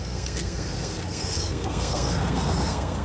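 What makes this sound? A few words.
car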